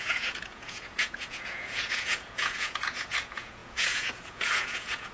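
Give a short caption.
Paper recipe cards sliding into a cardstock card pocket: faint rustling and scraping of paper on paper.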